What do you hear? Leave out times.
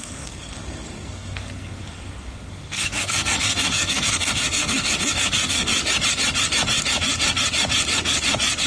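Hand saw cutting through the woody stem of a Sageretia (sparrow plum) shrub near its base, in rapid back-and-forth strokes.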